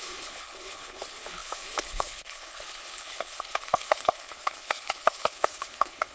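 A wooden spatula stirring and breaking up whole plum tomatoes in a sizzling cast-iron Dutch pot. Its knocks against the pot start sparse and come about four or five a second from about halfway, over a steady sizzle.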